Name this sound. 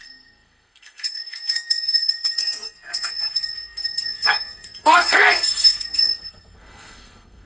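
bell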